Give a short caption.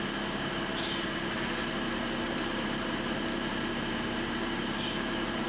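BMW N55 turbocharged straight-six idling steadily.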